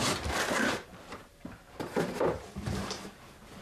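Cardboard shipping box and its packing handled: rustling and scraping for about a second, then a few short knocks as the box is moved and lifted.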